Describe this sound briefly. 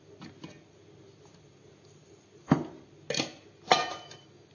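Stainless steel canister lids being handled and lifted off: a series of sharp metallic clinks and knocks.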